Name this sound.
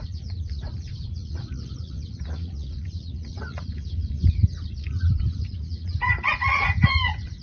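rooster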